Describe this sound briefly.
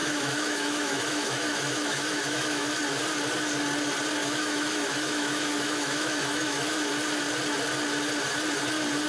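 Vitamix blender running on its smoothie program, blending fruit, spinach and ice into a smoothie.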